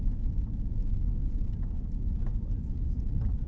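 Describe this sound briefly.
Airbus A340-600 cabin noise on final approach: a steady low rumble of airflow and engines heard from inside the cabin, with a few faint clicks.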